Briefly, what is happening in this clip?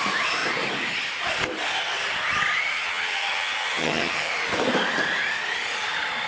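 Several radio-controlled UTV trucks racing on a smooth concrete floor: small electric motors whining, their pitch rising and falling again and again with the throttle, mixed with tyre squeals.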